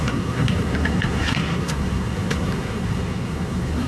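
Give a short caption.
Light plastic clicks and taps of hands handling toy construction vehicles (an excavator and a dump truck) on a tile floor.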